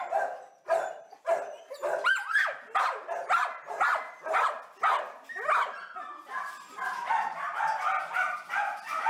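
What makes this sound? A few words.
dog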